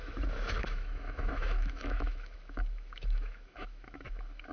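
Surf whitewater rushing around a surfboard, with repeated sharp slaps of water against the board and the board-mounted camera, over a steady low rumble.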